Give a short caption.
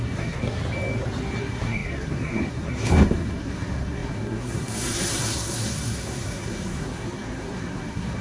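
Double-deck electric passenger train idling at a platform with a steady low hum.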